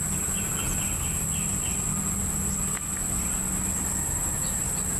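Steady low rumble of wind buffeting the microphone, with a constant high-pitched insect drone. A few short bird chirps come in the first half, and one faint sharp click about three seconds in.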